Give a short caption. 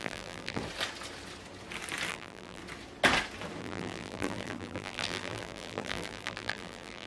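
Plastic packaging and bags crinkling and rustling as items are handled in a cardboard box, with a few sharp knocks now and then.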